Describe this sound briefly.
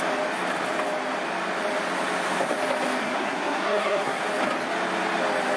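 Wheeled forestry excavator's diesel engine and hydraulics running steadily, the engine note rising and falling under load as the grapple-saw boom swings and lifts a felled tree. There are a couple of brief knocks.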